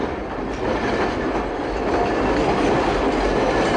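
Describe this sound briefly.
Street trams running on street track.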